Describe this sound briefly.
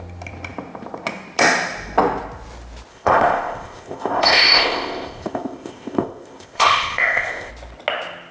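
A scoop knocks and clinks against a glass flour jar and a glass mixing bowl as flour is measured out. It gives a series of sharp glassy clinks, each ringing briefly.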